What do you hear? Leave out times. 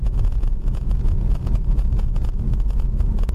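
Steady low rumble of a car driving at road speed, picked up by a dashcam inside the car: engine, tyre and road noise.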